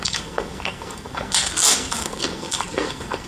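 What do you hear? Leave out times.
Close-miked eating sounds of a man chewing a mouthful of nasi Padang, with wet mouth clicks and smacks, and his hand squishing sauce-soaked rice.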